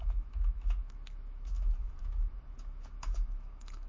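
Keystrokes on a computer keyboard: irregular quick taps as a terminal command is typed, over a low steady hum.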